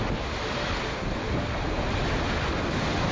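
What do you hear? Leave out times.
Waves and bow wave rushing and breaking along the hull of a sailing ship under way, with strong wind buffeting the microphone.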